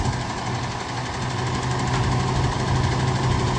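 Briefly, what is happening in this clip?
Freightliner roll-off truck's diesel engine running at raised, varying revs to drive the hydraulic hoist as the container is lowered onto the truck bed.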